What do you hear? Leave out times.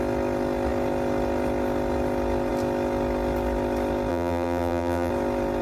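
Aquarium pump running with a steady hum of several fixed tones over a low rumble.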